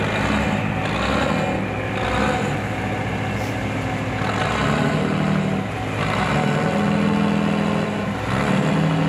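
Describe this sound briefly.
Riverboat engines running at night on the river.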